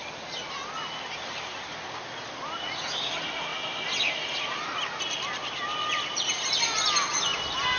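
Birds chirping and calling in short overlapping phrases, faint and busiest about six and a half seconds in.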